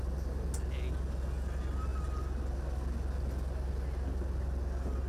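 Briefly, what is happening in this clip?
Passenger chatter in a ferry's crowded cabin.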